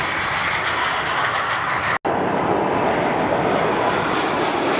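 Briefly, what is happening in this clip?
Red Arrows BAE Hawk T1 jets' Rolls-Royce Turbomeca Adour turbofans running at high power as the formation takes off and climbs away.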